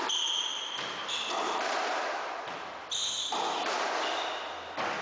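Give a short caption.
Squash rally.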